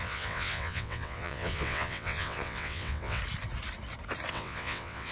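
Wire whisk stirring dry baking soda and cornstarch in a plastic bowl: a steady, soft scratchy swishing with a few light taps of the wires against the bowl, over a low rumble.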